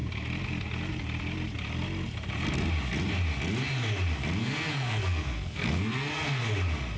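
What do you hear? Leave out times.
Münch motorcycle engine idling.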